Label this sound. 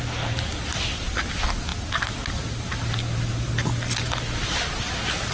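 cat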